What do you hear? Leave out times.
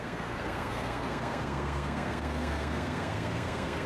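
City traffic at a road junction: cars and other motor vehicles running and passing in a continuous wash of engine and tyre noise.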